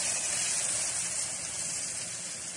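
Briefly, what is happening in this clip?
Beaten eggs poured over cabbage and carrots in a hot frying pan, sizzling with a steady hiss that slowly dies down as the egg covers the pan.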